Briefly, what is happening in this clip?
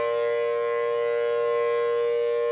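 Federal Signal Thunderbolt 1000T siren with a 4/5-port rotor sounding its slow attack signal.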